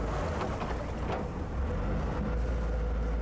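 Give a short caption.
Sirius 35 DS sailing yacht's inboard engine running under load while the boat is manoeuvred in reverse and forward to turn on the spot with prop wash.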